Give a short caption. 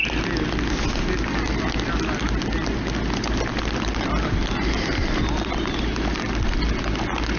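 Rain on an open archery range: a steady hiss with scattered sharp drop clicks throughout.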